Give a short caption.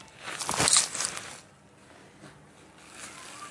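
Dry moulded yellow sand, super crunchy, crunched and crumbled between bare hands, with loose grains pouring and trickling onto a sand heap.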